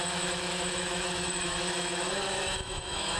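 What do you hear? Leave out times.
DJI Phantom 3 quadcopter's propellers and motors running with a steady buzzing hum.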